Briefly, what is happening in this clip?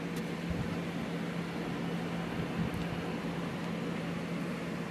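Small electric desk fan running: a steady whir of air with a constant low motor hum.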